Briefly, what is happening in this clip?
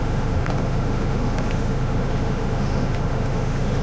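Vehicle engine idling steadily.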